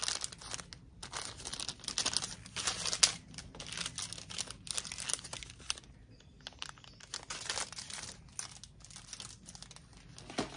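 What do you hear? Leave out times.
Plastic packaging crinkling and rustling as items are handled and unpacked: a card, a small zip bag of mounting hardware and plastic-wrapped shelves.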